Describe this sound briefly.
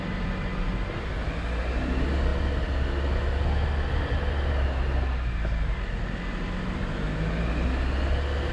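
Jeep Wrangler engine running as it drives an off-road trail, its pitch shifting up and down with the throttle. A higher whine rises and falls several times along with it.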